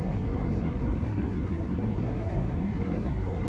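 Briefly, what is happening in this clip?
Cabin noise of an Airbus A320-214 with CFM56 engines on final approach: a steady rumble with faint engine tones.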